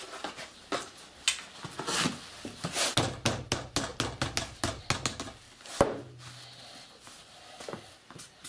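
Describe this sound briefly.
Hand rammer tamped repeatedly down into a paper-wrapped cylindrical firework shell, packing its contents.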